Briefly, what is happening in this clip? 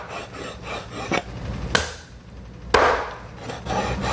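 Meat cleaver chopping through raw chicken on a round wooden chopping block.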